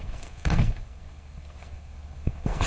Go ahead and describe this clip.
jump land wood
Jumping and landing on wood floor. Recorded on an Olympus LS-P4.